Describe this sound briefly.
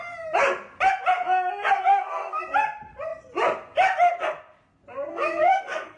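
A dog howling in long wavering cries, mixed with short barks and yips.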